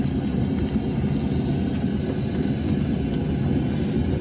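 Steady low rushing of a small gas burner's flame under a frying pan, with a few faint light ticks from the pastry frying in the pan.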